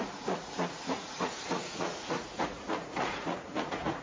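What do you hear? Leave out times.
GWR Large Prairie 2-6-2 tank engine working under steam, its chimney exhaust beating in a fast, even rhythm over a constant hiss.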